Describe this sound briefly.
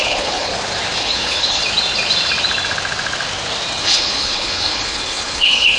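Night ambience from trail cameras.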